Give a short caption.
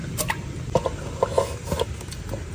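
Drained cooked rice tipped from a pan into a metal pot: a soft patter with scattered light clicks and a couple of sharper knocks.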